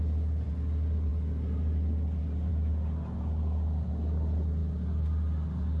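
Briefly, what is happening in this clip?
Boat engine running steadily under way, a low drone with water rushing past the hull.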